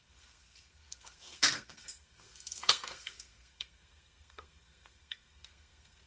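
Small metallic clicks and clinks as a screwdriver is set into the end of an oboe's key rod and the keywork is handled, with two sharper clicks about one and a half and two and a half seconds in and lighter ticks after.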